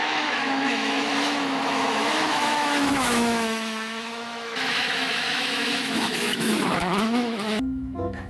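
Rally car passing at speed on a gravel stage, its engine revving hard with the note rising and falling, over a spray of gravel and tyre noise. It is loudest about two and a half seconds in and cuts off near the end.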